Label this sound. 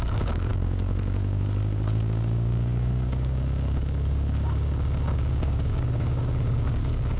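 car engine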